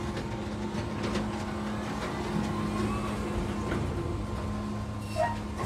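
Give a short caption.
Electric Mack LR New Way Sidewinder side-loader garbage truck at work: a steady electric hum with a fainter high whine, broken by about a dozen sharp metallic clanks and knocks.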